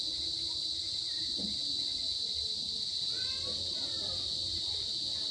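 Steady, high-pitched chorus of crickets chirring without a break.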